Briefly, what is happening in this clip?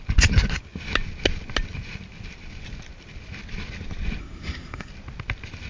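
Bulls Copperhead 3 mountain bike rattling and clicking on a gravel track, heard through a GoPro's microphone.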